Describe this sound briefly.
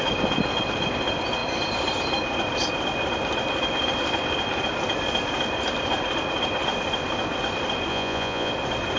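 A diesel train moving along the track.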